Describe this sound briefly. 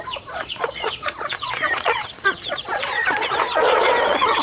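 A flock of chickens clucking and calling as they feed, with many quick taps of beaks pecking at a plastic feed trough.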